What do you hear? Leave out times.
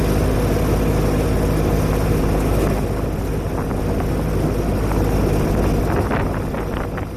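Utility vehicle's engine running steadily while it drives along a dirt track.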